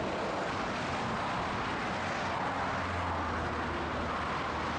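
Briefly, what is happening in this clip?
Heavy motorway traffic passing close by: lorries and cars going past one after another, with tyre noise and diesel engines rising and falling as each one passes.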